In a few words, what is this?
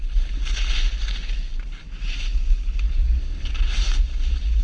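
skis on snow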